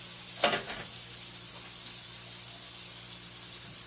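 Sliced wild mushrooms frying in butter in a skillet on a gas stove: a steady sizzle as a spatula turns them, with one short louder sound about half a second in.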